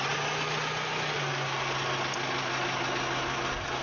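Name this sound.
tractor engine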